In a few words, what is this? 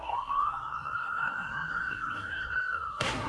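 siren, lava fissure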